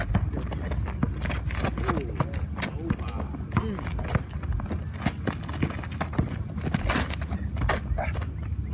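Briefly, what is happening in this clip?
A basketball dribbled on an asphalt court: repeated sharp, irregular thuds of the ball hitting the ground, mixed with sneaker steps.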